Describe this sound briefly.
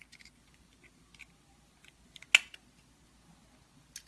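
Small plastic clicks and ticks as a CR2032 coin cell is fitted into a key-fob remote control and the remote's plastic case is handled.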